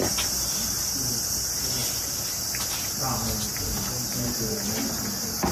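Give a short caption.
Cat eating from a ceramic bowl: a few soft sharp clicks of chewing and bowl contact, over a steady high hiss.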